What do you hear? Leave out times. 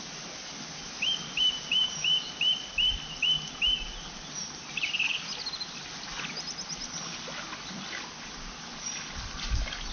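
A small songbird singing.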